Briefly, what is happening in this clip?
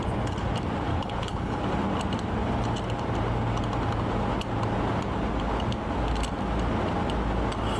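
Small metal parts and hand tools clinking, clicking and rattling as router-fence hardware is fitted by hand on a router table, over a steady background hum.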